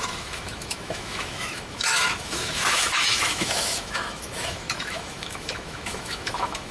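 Metal ladle clinking and scraping against a metal wok and cooking pot, with scattered short clatters, the loudest about one and a half seconds in.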